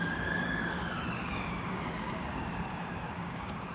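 Emergency-vehicle siren wailing, its pitch rising and falling slowly.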